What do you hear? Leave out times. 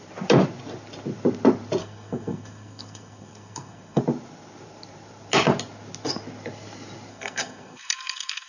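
Scattered sharp clicks and knocks of small metal parts being handled: the drill guide of a JessEm dowelling jig being unscrewed with an Allen key and swapped, with its screws and guide blocks set down on the bench.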